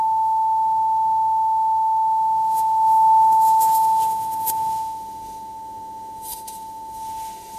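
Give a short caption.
Steady 885 Hz pure tone from a function-generator-driven loudspeaker sounding into a perspex resonance tube.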